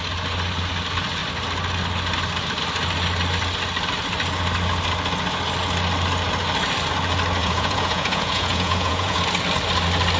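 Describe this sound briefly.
Kubota DC-70 Plus rice combine harvester working in standing rice: a steady diesel engine hum under the broad mechanical din of the cutting and threshing gear.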